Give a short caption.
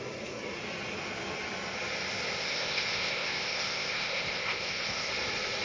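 Steady hiss of a large iron wok of curry cooking over a gas burner fed from a cylinder, swelling louder a few times.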